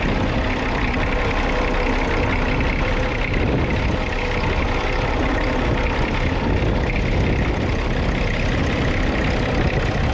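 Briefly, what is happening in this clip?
Perkins P6 4.7-litre six-cylinder diesel in a 1937 Fordson Model N tractor running steadily at an even pitch while pulling a two-furrow trailed plough.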